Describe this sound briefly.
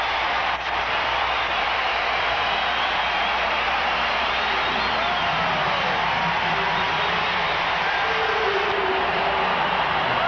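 Large stadium crowd cheering in a steady, unbroken ovation for a home run; many voices blend into one continuous roar.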